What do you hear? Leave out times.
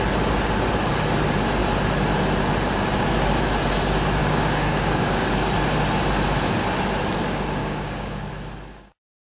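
Steam hissing steadily from LMS Stanier Black 5 No.44932, a two-cylinder 4-6-0 steam locomotive, wreathed in its own steam.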